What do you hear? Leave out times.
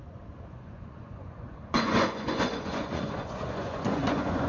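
An old sedan's engine rumbling low as it approaches.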